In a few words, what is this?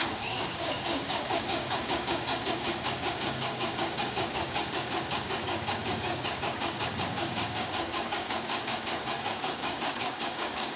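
tractor engine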